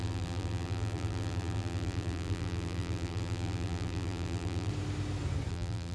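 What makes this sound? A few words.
buggy engine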